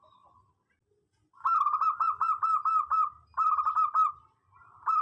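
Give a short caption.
Zebra dove (perkutut) singing: five bouts of quick, rolling coos, each bout a fast run of notes.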